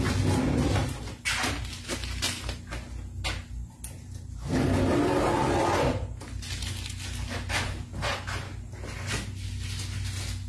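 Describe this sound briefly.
Blue painter's tape being peeled off a painted tabletop in long strips.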